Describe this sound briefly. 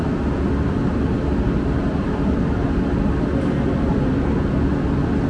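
Steady mechanical hum with a faint steady tone, typical of the lifeboat station's winch hauling the lifeboat up the slipway.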